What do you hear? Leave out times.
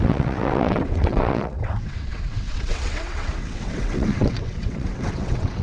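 Wind buffeting the camera microphone while skiing downhill.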